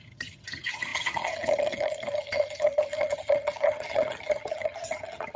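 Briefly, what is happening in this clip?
Wine poured from a bottle into a glass.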